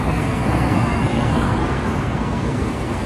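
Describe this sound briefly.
Road traffic noise.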